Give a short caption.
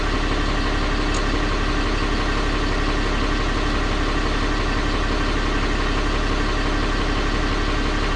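Cummins 6.7 L inline-six turbo-diesel idling steadily with an even hum.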